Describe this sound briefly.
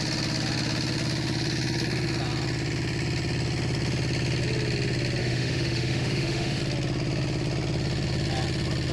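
Boat engine running steadily at an even speed, a constant low drone with no change in pitch.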